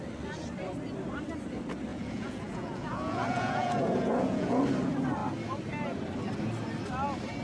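Engines of autocross race cars over 1800 cc running hard on a dirt track, with pitch rising and falling as they rev, loudest about halfway through.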